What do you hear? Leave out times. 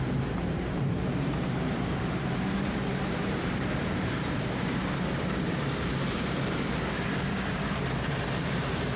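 Model trains running on metal layout track: a steady rolling rumble with a low motor hum.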